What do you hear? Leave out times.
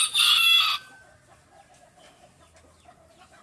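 A rooster crowing.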